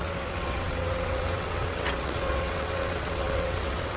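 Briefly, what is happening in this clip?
Caterpillar tracked excavator's diesel engine running steadily under load as it digs and swings.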